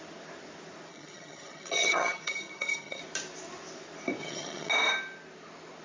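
Black plastic slotted serving spoon clinking and knocking against a bowl while peanut butter crumbles are scooped out: a few short, ringing clinks, the loudest about two seconds in and again about five seconds in, with smaller taps between.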